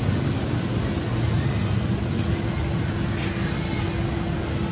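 Steady background noise with a faint constant hum and no animal calls.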